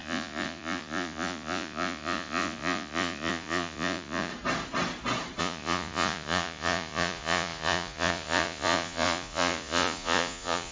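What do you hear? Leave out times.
4-4-0 steam locomotive Detroit & Lima Northern No. 7 running into the station.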